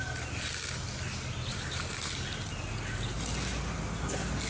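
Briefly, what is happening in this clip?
Sulcata tortoise biting and tearing into a head of bok choy: several separate crisp crunches and snaps of the leaves and stalk, over a steady low hum.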